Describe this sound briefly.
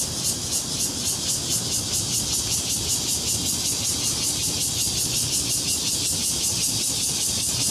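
Cicadas chirping in a high-pitched, rapidly pulsing chorus that grows steadily louder.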